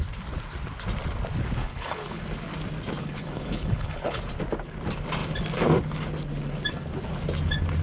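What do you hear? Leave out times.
Off-road 4x4 truck engine running while driving, with frequent short knocks and rattles.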